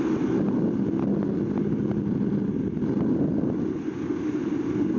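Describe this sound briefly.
2021 Yamaha YZF-R1's crossplane inline-four engine running hard under a noisy rush of wind on the bike-mounted microphone, its pitch rising and falling with the throttle through the corners.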